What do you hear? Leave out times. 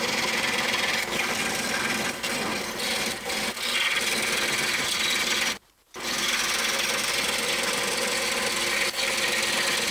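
Scroll saw cutting through a thick block of cherry, a tough cut, the blade running steadily through the wood.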